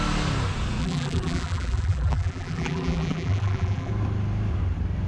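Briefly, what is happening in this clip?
Side-by-side UTV engine running on the trail.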